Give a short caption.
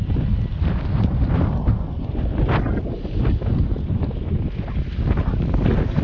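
Wind buffeting the microphone: a loud, continuous low rumble that rises and falls in gusts.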